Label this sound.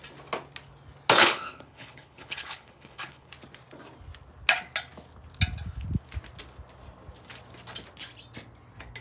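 tire iron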